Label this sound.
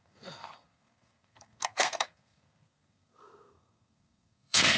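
rifle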